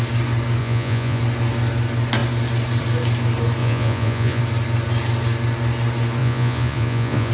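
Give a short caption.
Steady low electrical hum from a running motor or appliance, with a few faint scrapes of a utensil stirring rice in a pan.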